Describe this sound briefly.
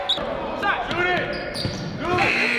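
Live basketball game sound on a hardwood gym court: the ball bouncing, sneakers squeaking in short sharp chirps, and players' voices echoing in the hall.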